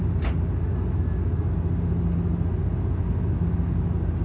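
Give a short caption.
Steady cabin drone of a Bombardier Q400's Pratt & Whitney PW150A turboprops and six-blade propellers, a deep even hum.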